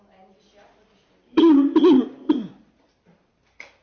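A man coughing three times in quick succession, loud and close to the microphone.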